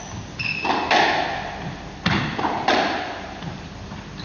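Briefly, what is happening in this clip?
Squash ball driven back and forth in a rally: about seven sharp cracks of racket on ball and ball on wall, each ringing briefly in the court.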